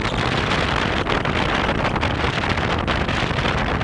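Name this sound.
wind noise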